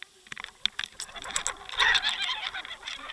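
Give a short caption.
Water rushing and rattling against an underwater action camera's housing as the fishing rig is reeled up toward the surface.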